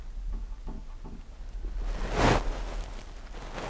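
A paintbrush working oil paint on canvas over a low room hum: a few faint short dabs, then one louder brief swish about two and a half seconds in.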